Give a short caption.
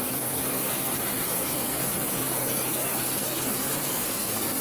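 Water pouring over a low concrete weir into churning whitewater: a loud, steady rush.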